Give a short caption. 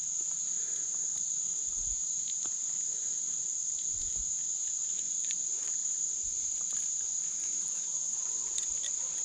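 Steady, high-pitched chorus of insects trilling without a break.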